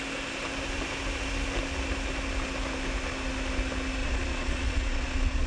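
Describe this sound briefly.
Moulinex electric mixer on its stand, motor running steadily with a constant whine and hum as its twin beaters churn thick cake batter.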